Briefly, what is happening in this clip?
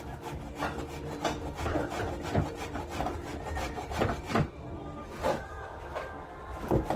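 Food being grated by hand on a grater over a pot: continuous, repeated scraping strokes.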